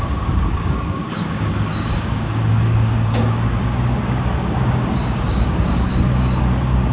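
Hydrogen fuelling station running during a fill: a steady low mechanical hum over a noisy hiss. A single sharp click comes about three seconds in, and a short run of faint high beeps sounds near the end.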